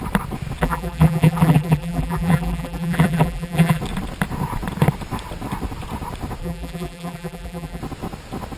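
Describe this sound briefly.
Footsteps of someone walking on paving stones, with light knocks from handling the camera.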